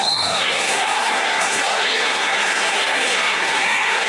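Many overlapping voices of spectators and coaches shouting at once in a large echoing gym, with a thump near the start.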